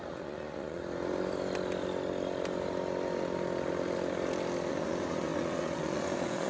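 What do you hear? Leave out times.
Racing katinting longtail boat engines running flat out.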